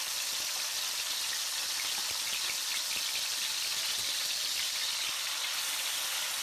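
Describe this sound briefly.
Slices of liver sizzling in very hot oil in a frying pan as more pieces are laid in.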